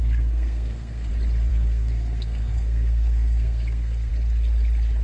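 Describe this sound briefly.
Pond water pouring and trickling steadily, under a heavy low rumble of wind on the microphone that swells and eases in gusts.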